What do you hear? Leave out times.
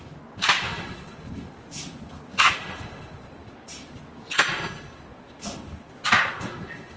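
Heavy forging hammer striking steel.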